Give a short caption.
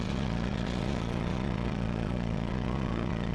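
BioTek ELx405 plate washer's vacuum pump running steadily with a fast, even pulsing hum.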